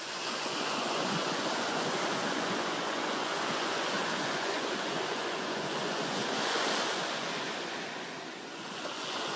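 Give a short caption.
Small Atlantic surf breaking and washing up the sand at the water's edge.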